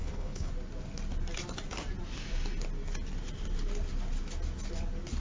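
Football trading cards being flipped through by hand: faint, irregular clicks and slides of stiff card stock against card.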